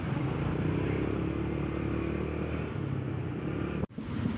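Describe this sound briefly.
Motorcycle engine running with surrounding road traffic, heard from a moving motorcycle.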